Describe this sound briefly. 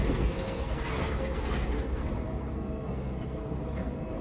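Cabin noise inside a moving New Flyer DE60LFR articulated hybrid bus: a steady low rumble and road noise from its Cummins ISL diesel and Allison EP50 hybrid drive.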